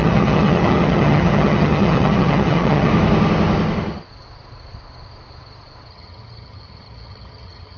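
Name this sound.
diesel locomotive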